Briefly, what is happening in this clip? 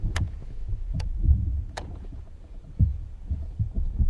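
Low rumble and dull thumps of gear being handled on a boat deck.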